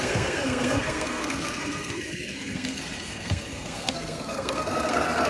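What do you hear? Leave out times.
Electric motors and gear drives of scale RC crawler trucks whining as they push through deep snow.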